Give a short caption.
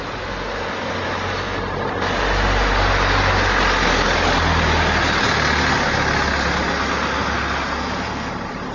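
A motor vehicle passing by.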